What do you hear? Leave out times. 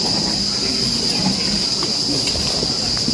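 Steady high-pitched drone of insects calling in chorus, one unbroken band of sound, with faint murmured voices underneath.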